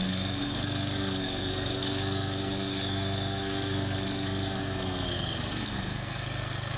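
Husqvarna walk-behind mower's Briggs & Stratton 7.75 gross-torque single-cylinder engine running steadily with the blade engaged while mowing. A whine joins about half a second in, then drops in pitch and fades out about five and a half seconds in.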